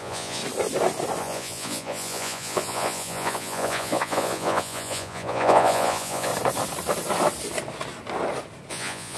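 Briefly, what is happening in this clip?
Hand brush scrubbing a soapy rubber car floor mat in quick, uneven strokes.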